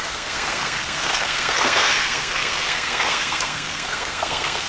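Steady hiss of surf washing on a beach, swelling about one and a half seconds in, with a faint steady low hum underneath.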